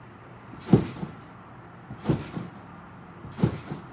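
A person bouncing on a trampoline: three thumps as he lands on the mat, about one and a half seconds apart, each followed by a lighter knock.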